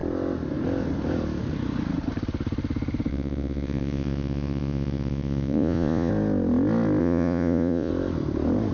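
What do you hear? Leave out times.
Dirt bike engine carried under the rider, revving up and down with the throttle as it is ridden over rough ground.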